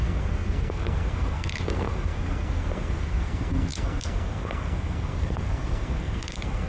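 Clicks from a plastic toy camera being operated: a short snap about one and a half seconds in, two quick sharp clicks about three and a half seconds in, and another snap near the end, over a steady low rumble.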